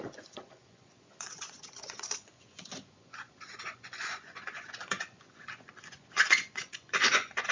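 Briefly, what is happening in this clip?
A palette knife scraping acrylic paint across a canvas in short, irregular strokes. The sound is faint.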